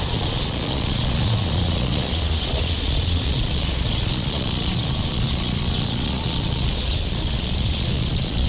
金崙村, Taimali Township - Birdsong
Birdsong, In the street, Small village, Traffic Sound
Zoom H2n MS +XY